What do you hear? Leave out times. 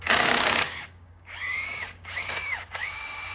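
Handheld power tool fitted with a socket, run in about a dozen short bursts, with a whine that rises and falls as each one starts and stops.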